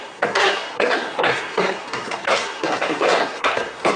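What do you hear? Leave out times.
Footsteps climbing hardwood stairs.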